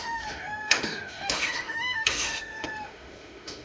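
A rooster crows in long drawn-out calls while a spatula scrapes and knocks against a wok several times as chicken and vegetables are stirred.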